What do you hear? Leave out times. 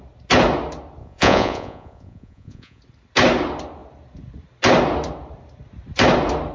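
Pistol fired shot by shot in an indoor range.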